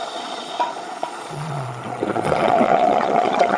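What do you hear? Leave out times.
Scuba diver breathing through a regulator.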